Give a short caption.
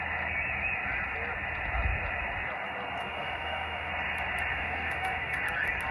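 Xiegu X6100 HF transceiver's speaker playing 20-metre single-sideband reception: band hiss cut off above about 3 kHz, with a weak, distant voice coming through now and then.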